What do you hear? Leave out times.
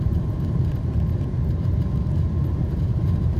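Boeing 777-200LR heard from inside the cabin on its takeoff roll: the GE90 turbofan engines at takeoff power and the airliner's run down the runway make a loud, steady, low rumble, with a faint steady whine above it.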